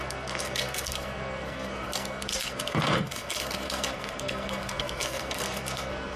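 Crinkling and clicking of a foil Magic: The Gathering booster-pack wrapper and cards being handled, with one louder crackle about two and a half seconds in.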